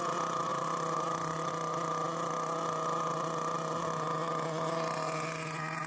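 HPI Savage nitro RC monster truck's two-stroke glow engine running steadily just after being pull-started, left to run so it warms up and doesn't stall.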